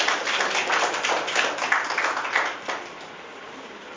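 Audience applauding: a short round of hand clapping that dies away about three seconds in.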